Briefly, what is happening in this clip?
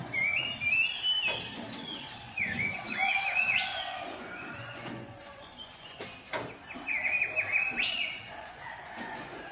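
Domestic roosters crowing several times with long calls, while small birds chirp in quick trills over them.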